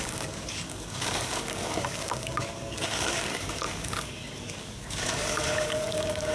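Handmade sand-and-cement balls crumbled by hand over a tub of water: gritty crumbling and a stream of falling grit pattering into the water, with several sharp little splashes and drips.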